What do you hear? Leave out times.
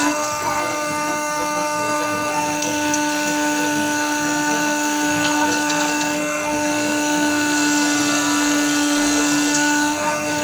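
Hydraulic drive of a home-built firewood processor running steadily with a constant whine.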